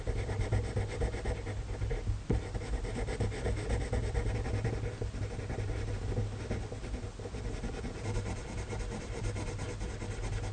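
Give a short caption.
Prismacolor colored pencil scratching and rubbing on drawing paper in many short shading strokes, laying down dense dark tone.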